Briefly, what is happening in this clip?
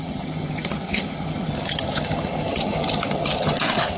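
A backpacking canister stove burning with a steady hiss under a kettle, with food packets crinkling and spoons clicking against bowls.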